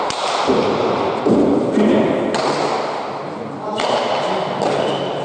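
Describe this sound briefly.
Basque pelota rally: the ball hit again and again and smacking off the walls and floor of an indoor court, each impact echoing in the hall, with players' voices calling out between shots.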